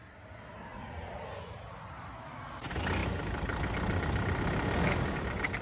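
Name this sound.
diesel engine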